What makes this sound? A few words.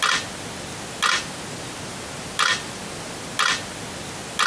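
click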